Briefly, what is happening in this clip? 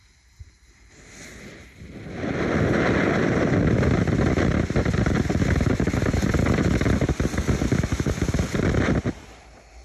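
Vulcan 'Jumping Jelly Beans' F2 smartie fountain burning, its spray thick with crackles.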